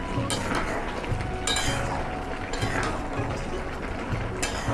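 Metal spatula stirring and scraping a simmering curry in an aluminium kadai: four sharp scrapes against the pan, the loudest about one and a half seconds in, over the steady simmer of the gravy.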